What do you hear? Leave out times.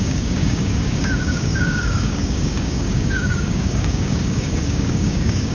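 Forest ambience.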